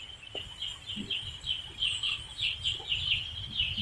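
Birds chirping continuously: a dense run of short, high cheeps, several a second. A faint low rumble lies underneath.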